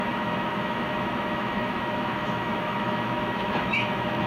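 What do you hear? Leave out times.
Steady low hum and hiss of room tone.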